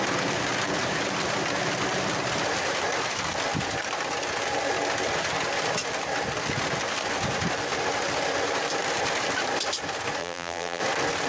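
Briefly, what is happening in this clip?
A small engine running steadily under a loud, even hiss.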